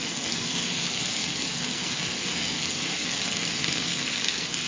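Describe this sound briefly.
Food frying in a pan: a steady, even sizzle.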